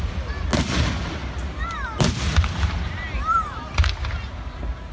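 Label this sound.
fireworks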